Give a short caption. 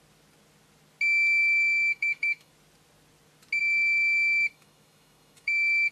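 A Fluke 289 multimeter's continuity beeper sounds in irregular high beeps as contact is made and broken across a brake light switch under test.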